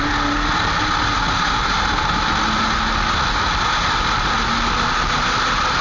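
Drift car driving along the track, heard from a camera mounted at the front of the car: a steady rush of wind and road noise over the microphone, with the engine note faintly underneath, rising and falling a little in pitch.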